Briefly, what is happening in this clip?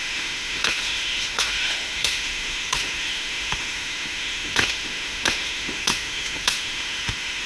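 A large knife chopping into the fibrous husk of a mature coconut resting on a wooden stump.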